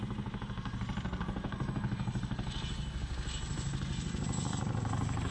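Boeing CH-47 Chinook tandem-rotor transport helicopter flying past, its fast, even rotor chop growing steadily louder as it comes nearly overhead.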